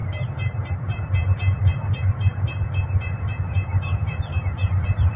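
EMD GP18 diesel locomotive with a 16-cylinder 567 engine, working hard on a 1% upgrade, heard as a steady low rumble. Over it is a fast, even ringing of about four strokes a second.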